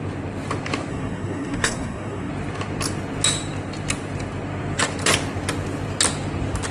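Irregular small clicks and taps of hands unplugging wire connectors and handling parts inside an opened Epson EB-W01 projector, the sharpest click about three seconds in. A low steady hum runs underneath.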